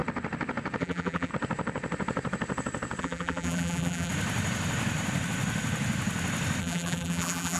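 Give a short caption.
CH-47 Chinook tandem-rotor helicopters running, with a rapid, steady beat from the rotors. The sound shifts abruptly several times.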